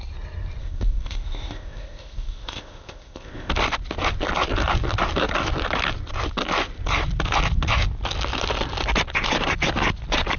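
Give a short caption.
A hatchet splitting kindling on a chopping log, a series of irregular sharp knocks.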